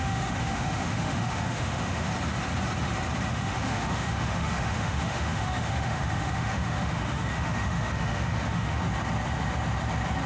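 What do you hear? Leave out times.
GEU-20 (GE U20C) diesel-electric locomotive running steadily as it hauls an express train past.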